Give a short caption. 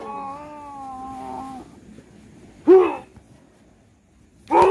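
Men crying out in a mock fight: drawn-out wailing cries, two short sharp shouts.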